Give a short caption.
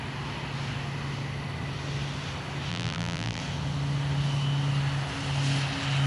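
Cessna Citation 525 twin-turbofan business jet passing overhead in flight, its jet noise growing steadily louder.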